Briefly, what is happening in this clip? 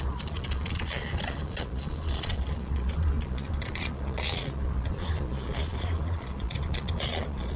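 Small scissors snipping through a printed photo, a run of short, faint, irregular snips as it is cut freehand into an uneven shape.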